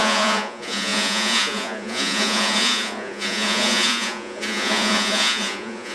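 Gouge cutting a spinning wood blank on a wood lathe, turning a taper: a scraping cut in repeated passes about once a second with short breaks between, over the steady hum of the lathe.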